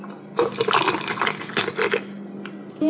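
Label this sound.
liquid pouring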